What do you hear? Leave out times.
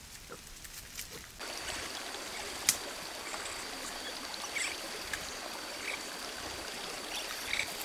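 Natural outdoor ambience from trail cameras in three sections.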